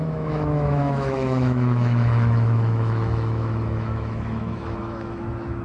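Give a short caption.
Single-engine propeller aerobatic plane flying past overhead.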